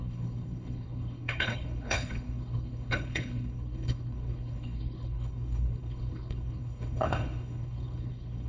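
Metal tools and engine parts clinking as they are picked up and set down: a cluster of sharp clinks between about one and a half and three and a half seconds in, the loudest about two seconds in, and one more near the end, over a steady low hum.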